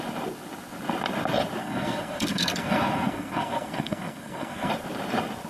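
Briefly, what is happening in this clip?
Handling noise of an angler unhooking a catfish in a jon boat.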